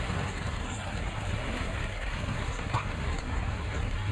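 Vintage crawler tractor engines running steadily with a low hum. A short rising whistle-like tone sounds about three seconds in.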